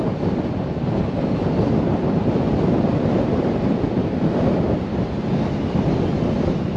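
Steady road noise from a moving car: a low, even rumble of tyres and engine.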